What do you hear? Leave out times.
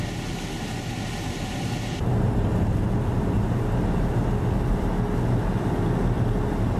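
A car driving on a snow-covered highway, heard from the moving vehicle: a steady rumble of engine and tyres on snow.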